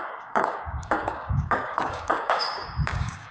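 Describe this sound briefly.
Table tennis rallies: the celluloid-style plastic ball clicking off the rackets' rubbers and bouncing on the table in quick runs of sharp pings, broken by a few short pauses between points. One racket is faced with Haitian Hippocampus Speed rubber.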